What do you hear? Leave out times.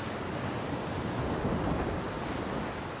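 Ocean surf.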